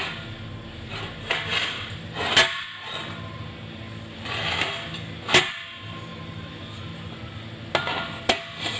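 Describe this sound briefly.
Hammer blows on a steel wheel rim as a steel widening band is knocked into the cut wheel.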